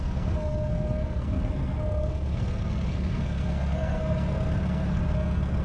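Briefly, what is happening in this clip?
The 2.5-litre four-cylinder petrol/TVO engine of a 1942 McCormick W-4 Standard tractor running steadily at low speed.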